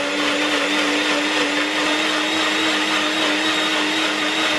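NutriBullet 900 Series blender running at full speed, blending berries and coconut water into a smooth liquid: a steady motor whine over a rushing noise. Right at the end the pitch begins to fall as the motor winds down.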